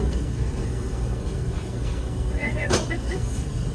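Steady low drone of a car ferry's engines heard from inside the ship, under background voices, with a sharp clatter about three seconds in.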